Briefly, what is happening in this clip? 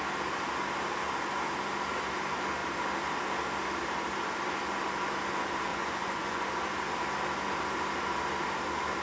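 Lagun FTV-2 CNC knee mill running: a steady mechanical hum with a steady whine.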